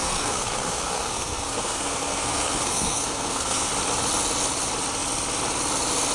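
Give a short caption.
Gas-engine pressure washer running steadily, with the constant hiss of its spray wand blasting water onto clay roof tiles to clean them.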